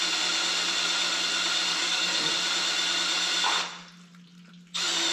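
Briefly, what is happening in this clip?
Electric drill spinning a Ford 352 FE engine's oil pump to push oil through the block's galleys and flush them before assembly.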